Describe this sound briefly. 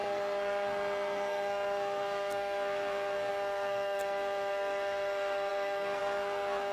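Multiplex Shark RC airplane's motor and propeller heard from the camera on board the plane: a loud, steady whine holding one pitch, the plane cruising at constant throttle.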